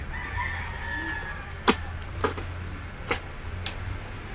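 A toddler chewing a fried snack close to the microphone: a few sharp mouth clicks and smacks, the loudest about two seconds in, over a low steady hum. Early on a faint drawn-out call sounds in the background.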